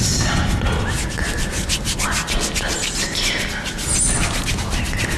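Close-miked skin sounds: hands rubbing and fingers fluttering right at a foam-covered microphone, with a run of fast ticks in the first half.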